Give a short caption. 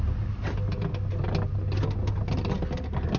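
Row of large metal prayer wheels being spun by hand in turn, a low rumble with many irregular clicks and knocks as the wheels turn on their pivots.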